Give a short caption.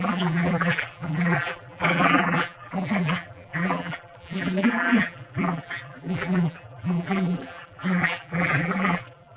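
Two puppies play-fighting, growling in short repeated bursts.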